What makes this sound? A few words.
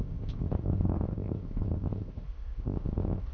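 wind noise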